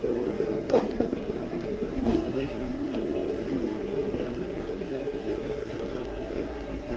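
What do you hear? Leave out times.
1986 Yamaha Maxim X (XJ700X) inline-four engine idling steadily in neutral.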